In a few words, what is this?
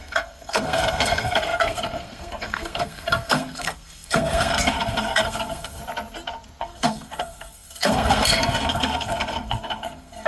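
machine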